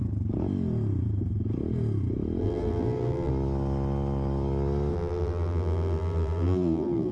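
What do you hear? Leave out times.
Pit bike engine revving as the bike is ridden over dirt.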